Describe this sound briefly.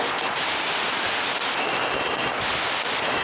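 Steady hiss of bicycle tyres rolling on wet asphalt, with a few faint clicks.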